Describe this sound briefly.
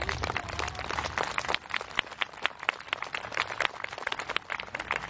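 Audience applauding: many hands clapping irregularly as the band's last chord dies away.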